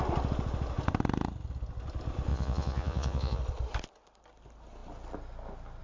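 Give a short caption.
Single-cylinder dual-sport motorcycle engine running at low speed on a rough dirt track, heard from the rider's seat.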